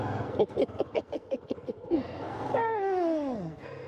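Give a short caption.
Vocal sounds: quick rhythmic laughter-like pulses.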